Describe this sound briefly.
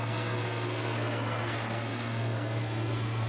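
Motorboat engine running steadily at speed, heard from aboard.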